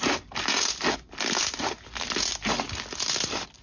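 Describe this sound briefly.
Thick clear slime mixed with foam beads being squished, pressed and stretched by hand, giving an irregular run of wet bubble pops and slight crunches from the beads, with two short lulls.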